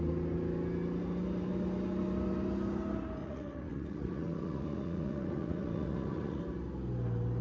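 British Chieftain tank's Leyland L60 two-stroke multi-fuel engine running as the tank drives across rough ground, heard from on top of the turret. The engine note dips briefly about three seconds in and changes again about six and a half seconds in.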